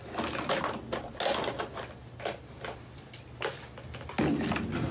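Rustling and clattering of craft supplies being handled and moved about, with several sharp clicks and knocks among them.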